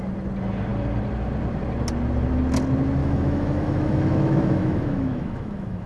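HGV diesel engine running as the lorry moves along slowly. The engine note rises gradually from about one and a half seconds in and falls back near the end. Two sharp clicks come in the middle.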